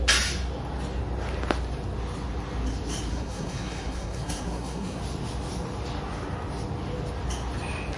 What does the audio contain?
Vaccination process sound in Russian Sputnik V covivak inoculation
пандемия эпидемия коронавирус ковид ковид19 ковидники вакцинация ковидиоты укол прививка антипрививочники
spuntik, coronovirus, pandemic